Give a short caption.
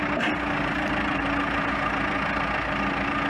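2005 New Holland backhoe loader's diesel engine running steadily while the loader arms bring the front bucket down, its pitch stepping up and down slightly a few times.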